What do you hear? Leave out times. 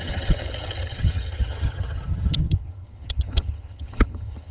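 Road bike rolling along a country road, with wind buffeting the camera microphone and tyre noise.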